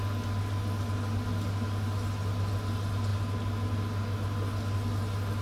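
Dried fish deep-frying in a wok, the oil sizzling lightly now that the fish has lost its moisture and is nearly crisp, over a steady low hum.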